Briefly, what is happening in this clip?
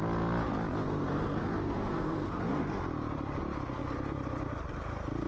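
Dirt bike engine being ridden hard on a trail, revving up and dropping back again and again as the rider works the throttle and gears.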